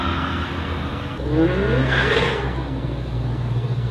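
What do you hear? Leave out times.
Supercar engines in a run of short clips. First a Pagani Huayra R's V12 is heard on a race track.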